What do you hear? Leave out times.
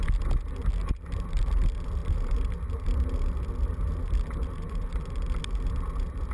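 Low rumble of a two-dog scooter rolling fast over a rough dirt track, heard through a camera mounted on its handlebar, with wind buffeting the microphone.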